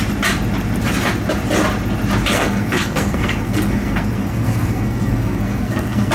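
Soft irregular taps, squishes and rustles as a hand presses cheese down into a glass bowl of layered rigatoni on a countertop, with a steady low hum underneath.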